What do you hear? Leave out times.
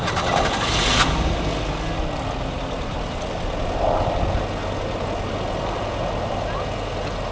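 Motor vehicle engines and traffic running steadily.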